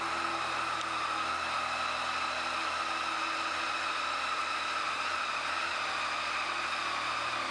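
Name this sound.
motorcycle engine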